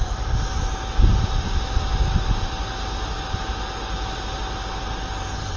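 Desktop computer's cooling fan running with a steady hiss and a faint constant whine, the hiss cutting off suddenly near the end, as a fan slowing down would. A few low bumps sound under it.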